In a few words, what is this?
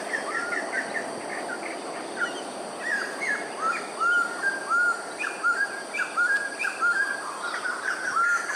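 songbirds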